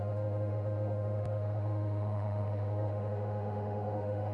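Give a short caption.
Portable pulse-jet thermal fogger running at full output as it blows out a plume of fog: a loud, steady, low-pitched buzzing drone.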